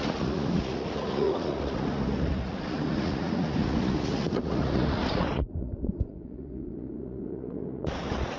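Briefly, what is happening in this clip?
Whitewater rapids rushing and splashing around a kayak, with water and wind buffeting the camera's microphone.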